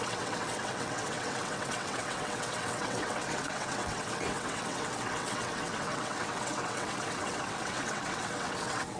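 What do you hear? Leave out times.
Egg and chickpea curry boiling in a frying pan after stock has been added, a steady bubbling hiss.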